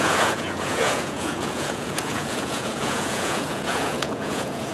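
Plastic protective wrapping and bubble wrap rustling and crinkling as a car grille is slid out of it, with a few sharper crackles.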